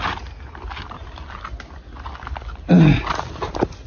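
Soft rustling and scraping of a cloth snake sack being handled and lowered onto dry, sandy ground. About three seconds in comes one short, loud voiced grunt or call that falls in pitch, and a small click follows.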